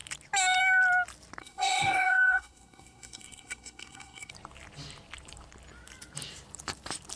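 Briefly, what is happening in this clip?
Cat crunching and chewing pieces of dry biscuit, a steady run of small crisp crunches.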